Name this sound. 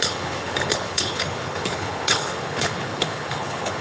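clicks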